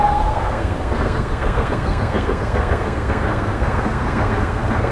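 BR Standard Class 9F steam locomotive approaching with its train: a faint, steady low rumble with a light hiss. The tail of its whistle dies away in the first moment.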